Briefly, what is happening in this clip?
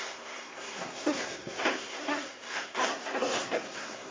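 Cardboard packaging being handled: a long box's flaps and inserts scraping and rubbing, with irregular rustles and light knocks.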